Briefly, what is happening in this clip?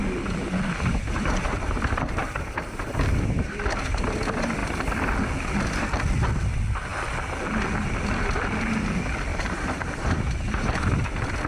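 Mountain bike riding down a rough trail: tyres rolling over rock and dirt with constant clatter and knocks from the bike, and wind buffeting the microphone.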